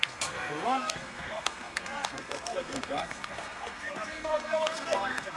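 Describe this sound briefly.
Rugby players and spectators shouting short calls across the pitch, overlapping and mostly unintelligible.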